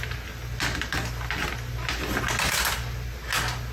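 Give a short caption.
Typing on a computer keyboard.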